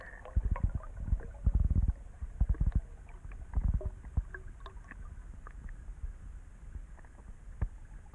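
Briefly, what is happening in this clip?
Muffled underwater sound from a camera held in a river.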